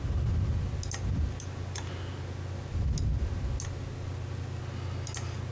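Computer mouse clicking: a handful of light, sharp clicks at irregular intervals over a faint steady low hum.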